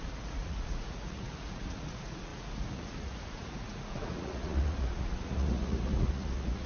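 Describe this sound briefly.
Heavy rain falling steadily in a thunderstorm, with thunder.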